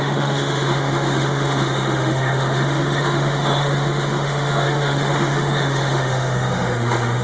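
Diesel engine of a large John Deere four-wheel-drive tractor running steadily under load, a constant low drone, as it pulls a vertical tillage tool through corn stalks. A dense rushing noise sits over the drone.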